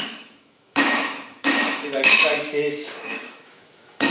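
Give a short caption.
Rounding hammer striking red-hot steel on an anvil, hand-forging a top fuller blank.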